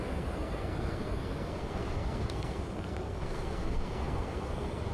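Wind buffeting the microphone: a steady rushing noise with rumbling gusts and a couple of faint clicks.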